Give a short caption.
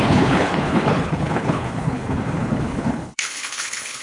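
A thunderclap.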